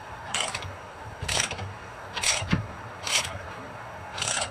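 Ratchet wrench clicking in short bursts about once a second, five strokes, as a bolt is run down and draws the cross member tight against the truck frame.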